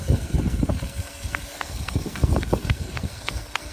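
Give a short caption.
Electric scooter ridden along an asphalt street.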